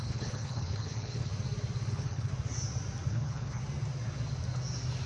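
A steady low engine rumble, like a motor vehicle running nearby, with a few short high chirps over it.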